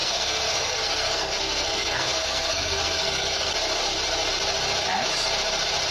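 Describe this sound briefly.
Steady hiss of static.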